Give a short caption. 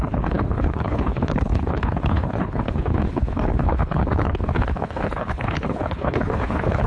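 Wind rushing and buffeting the microphone at the side window of a moving car, over a steady road rumble.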